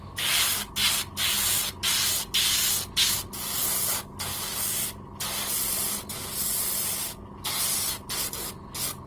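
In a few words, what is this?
paint spray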